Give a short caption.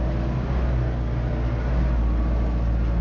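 Ursus 914 tractor's four-cylinder diesel engine running steadily under load while pulling a disc harrow through heavy fallow ground, heard from inside the cab as a deep, constant drone.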